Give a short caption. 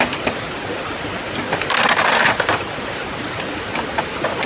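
Bamboo poles and split-bamboo slats knocking and clattering together as they are handled and fitted.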